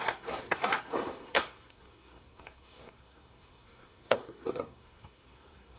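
Plastic rattling and scraping from a pull-cord manual food chopper shredding boiled chicken, lasting about two seconds and ending in a sharp click. A couple of sharp plastic clicks follow as its lid comes off.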